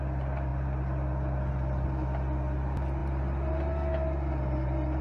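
Skid steer engine running steadily under load, driving a hydraulic tree saw whose toothed blade is cutting into a mesquite trunk; a constant low hum with a higher whine that wavers slightly, and a few faint clicks.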